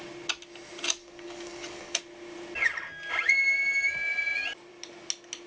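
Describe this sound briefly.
Plastic clicking and rubbing as a clear acrylic dust shroud is handled and fitted around a CNC router's spindle, over a steady machine hum.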